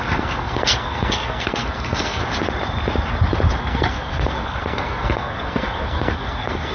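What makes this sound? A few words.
footsteps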